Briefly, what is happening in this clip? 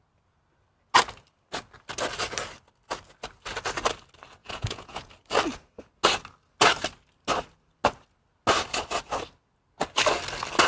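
Ice being chipped and broken up by hand.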